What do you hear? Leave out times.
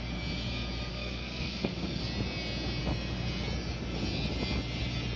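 Volvo EW55B wheeled excavator's diesel engine running steadily as the machine drives and turns on its wheels, with a thin high whine over the engine note.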